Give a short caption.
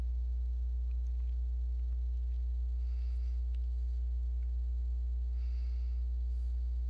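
Steady electrical mains hum with a ladder of overtones.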